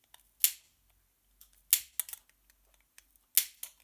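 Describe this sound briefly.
Cutters snipping off the long soldered pins sticking out of the underside of a circuit board: about nine sharp clipping snaps at irregular intervals.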